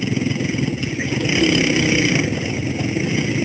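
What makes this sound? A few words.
dirt bike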